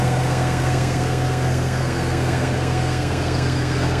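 Tour boat's engine running steadily as the boat cruises along the canal, a constant low hum heard from on board.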